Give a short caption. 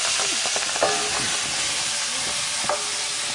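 Food sizzling and frying in a wok, with a steady hiss.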